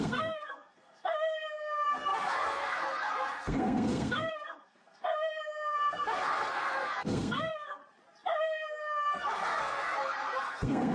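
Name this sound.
dog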